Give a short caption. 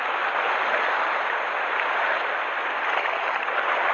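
Sea waves washing and splashing against a rocky shore: a steady rush of surf.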